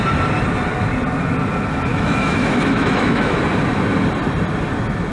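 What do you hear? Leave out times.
Passenger coaches of a departing intercity train rolling past close by, a steady rumble and hiss of wheels on rails.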